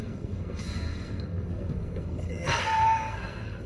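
Steady low hum of a car's engine heard inside the cabin, with a short breath from the man at the wheel about three seconds in.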